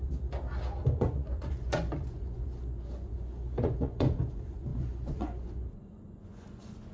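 Several sharp knocks and clatters of a kitchen cupboard door being opened and shut, loudest about three and a half seconds in. A steady low hum underneath cuts off suddenly about five and a half seconds in.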